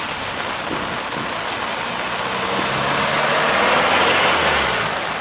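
Steady heavy rain, with a Ford pickup truck driving through floodwater close by: its engine hum comes up and the rush of water thrown off its tyres swells to a peak about four seconds in, then eases.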